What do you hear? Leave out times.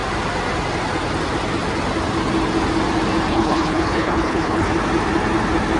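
Running diesel engine in a ship's engine room: a steady, loud machinery din.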